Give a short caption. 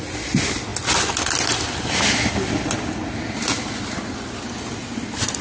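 Dry twigs and branches crackling and snapping underfoot in brush and flood debris.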